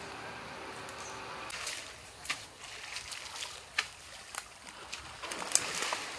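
A Sri Lankan elephant wading through shallow water, its legs splashing. After a steady watery wash, short sharp splashes come from about two and a half seconds in.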